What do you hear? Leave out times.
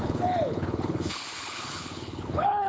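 Hino box truck's diesel engine running with a fast, even low pulse as it pulls slowly round a steep hairpin climb.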